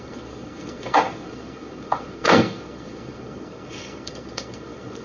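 Two sharp knocks about a second and a half apart, the second the louder with a smaller tap just before it, then a few faint ticks over a low steady background.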